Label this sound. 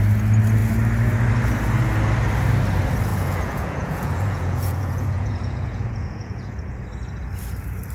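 car engine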